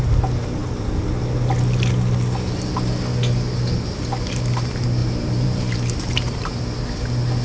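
Gray catbird splashing and dripping water as it bathes in a shallow birdbath, a scatter of small splashes and drips over a steady low hum.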